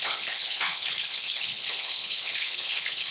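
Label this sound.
frying food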